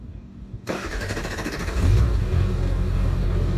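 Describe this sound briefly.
A 2002 Ford F-350's 7.3 L Power Stroke V8 turbo-diesel, heard at the tailpipe, is started.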